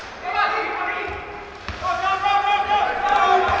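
Shouted calls echoing around a large sports hall during a wheelchair basketball game, two held cries about a second each, with a few faint low thuds of the ball on the court.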